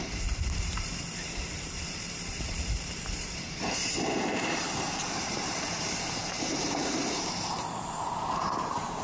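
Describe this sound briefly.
Snake toy novelty firework fizzing faintly with a few short sputters.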